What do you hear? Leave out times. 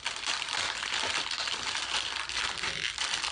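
Clear plastic blister packaging crinkling and crackling as hands twist and pull at it to tear it open. The package is hard to open.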